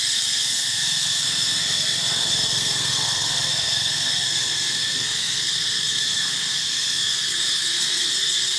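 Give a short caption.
Steady, high-pitched drone of a tropical insect chorus, several pitches held at an even level without a break.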